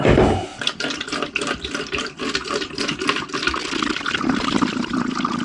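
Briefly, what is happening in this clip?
WD-40 poured from a gallon can through a funnel into a plastic spray bottle.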